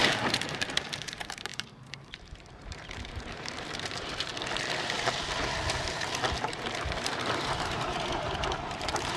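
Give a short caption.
Hard PVC-pipe rear wheels of an electric drift trike sliding and rolling over rough asphalt: a continuous gritty, scraping hiss that swells and fades.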